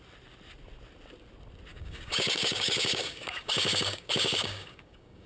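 Gas blowback airsoft Glock 18C pistol firing on full auto: a burst of about a second, then two shorter bursts, each a rapid rattle of shots.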